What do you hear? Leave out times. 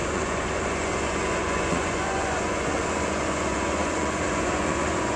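Massey Ferguson 375 tractor's diesel engine running loud and steady under heavy load as it strains to pull a loaded low-bed trailer through sand.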